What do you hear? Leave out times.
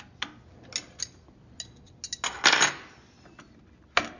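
A wrench clinking and clicking against a bolt and the aluminium carriage frame of an Innova longarm quilting machine as the bolt is loosened. The sharp metallic ticks are irregular.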